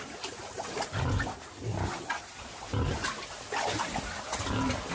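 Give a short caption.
Pigs grunting in a pen: short, low grunts at irregular intervals.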